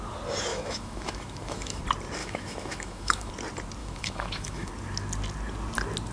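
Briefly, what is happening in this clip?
Close-miked mukbang-style chewing of food.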